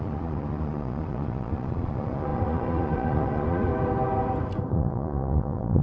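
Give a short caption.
A train horn sounding a long chord over a steady rumbling noise.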